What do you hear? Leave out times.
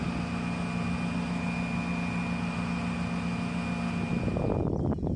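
A machine runs steadily beside a parked helicopter, a constant hum with a high-pitched whine.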